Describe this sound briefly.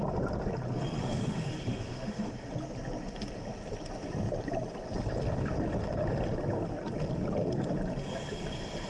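Scuba breathing heard underwater: a diver's regulator hissing on each breath, with bubbling and gurgling from exhaled air, over steady water noise.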